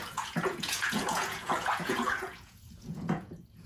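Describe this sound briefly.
Water splashing and sloshing in a hole in the ice as a small hooked fish thrashes at the surface and is lifted out by hand.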